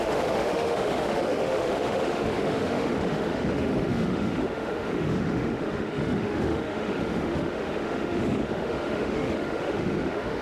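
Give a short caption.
Wind buffeting the microphone of an RC flying wing's onboard camera in fast flight, a loud, steady, fluttering rush, with the faint steady whine of the electric motor and propeller beneath it.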